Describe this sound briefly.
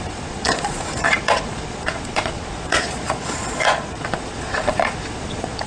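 Close-miked chewing of yogurt with crunchy bear-shaped biscuit pieces.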